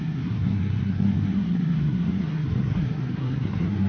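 A motor running with a steady low hum that does not change.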